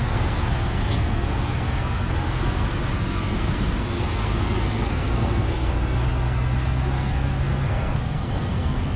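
Steady wind rush and road noise on the microphone of a riding road cyclist, with the low rumble of motor traffic on the road.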